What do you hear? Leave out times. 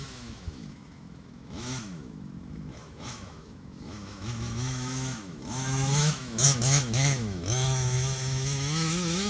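Maverick Blackout MT 1/5-scale RC truck's two-stroke engine running through a DDM Racing tuned pipe, revving up and down with the pitch repeatedly rising and falling as the truck is driven.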